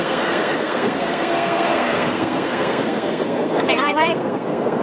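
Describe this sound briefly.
Heavy diesel tow-truck engine running with a steady rumble.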